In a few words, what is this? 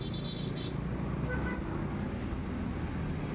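hammer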